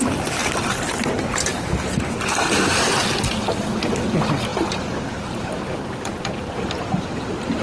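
Water splashing beside a small boat about two and a half seconds in, over wind on the microphone and scattered clicks and knocks of fishing gear being handled.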